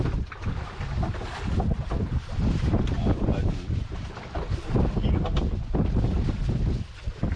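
Strong wind buffeting the microphone on an open fishing boat at sea: a loud, gusting low rumble that rises and falls throughout.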